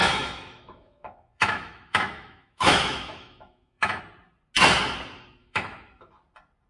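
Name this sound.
hammer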